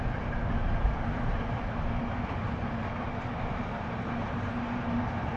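A train rolling past on the line, a steady rumble of wheels on track with a faint hum that comes and goes.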